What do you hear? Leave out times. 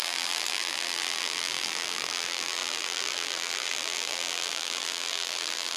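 Creek water flowing in a steady, even rush, unbroken throughout.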